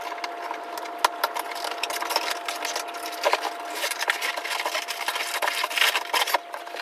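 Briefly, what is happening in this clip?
Cardboard toy-blaster box being opened and unpacked: a fast run of rustling, scraping and small clicks of cardboard and paper, faint, with a thin steady hum behind it. It starts and cuts off abruptly.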